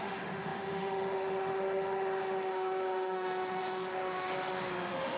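RC quadplane's propeller droning in forward flight overhead. It makes a steady pitched hum that drifts slowly lower in pitch.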